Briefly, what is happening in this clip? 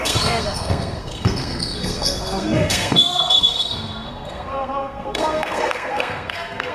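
A basketball being dribbled and bouncing on a hardwood gym floor during play, with players calling out indistinctly, echoing in a large sports hall.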